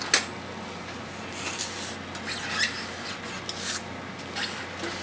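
Handling noise: hands rubbing and shifting things, with a few light clicks, over a steady low hum.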